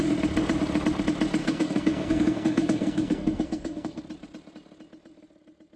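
Two-stroke Derbi Senda dirt bike with a Stage6 88cc kit idling at a standstill, fading away over the last two seconds.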